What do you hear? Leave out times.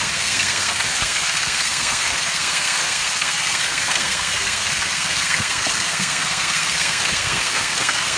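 Steady rushing of water.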